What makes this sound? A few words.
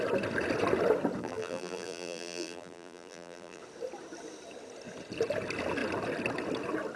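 scuba bubbles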